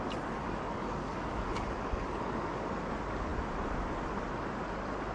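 Steady rush of shallow river water running over the rocks of a riffle.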